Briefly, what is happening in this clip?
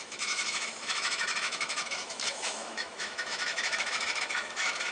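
Small files and sandpaper rasping back and forth by hand over the wooden edges of a guitar body's f-holes, chamfering and rounding them.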